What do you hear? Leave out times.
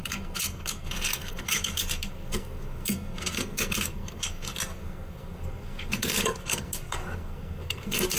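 Irregular metallic clicks and clatter as the jaw of a Ridgid 1017 telescoping basin wrench is fitted and pivoted around a plastic threaded nut by hand, over a steady low hum.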